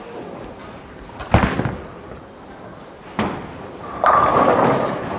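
A Storm Super Nova bowling ball thuds onto the lane about a second in, and a second sharp thud follows about two seconds later. Near the end, bowling pins crash and clatter for about a second as the ball strikes them.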